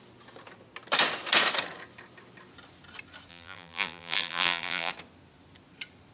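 Hard plastic clicks and rattling as a toner cartridge is handled in a Lexmark XC2132 colour laser printer. There are two loud clacks about a second in, then a run of clicks and sliding scrapes about four seconds in as the cartridge is worked in its slot.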